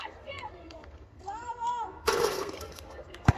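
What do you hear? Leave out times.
A basketball bouncing on an outdoor court.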